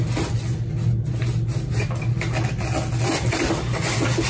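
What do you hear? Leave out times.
Cardboard packaging and plastic wrapping being handled: irregular rustling and scraping as a cardboard box insert is lifted and turned.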